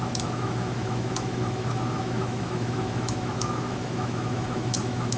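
Small neodymium magnet spheres clicking as units of ball magnets are pressed and snapped onto a half-built magnet-ball polyhedron: about six sharp, scattered clicks over a steady low hum.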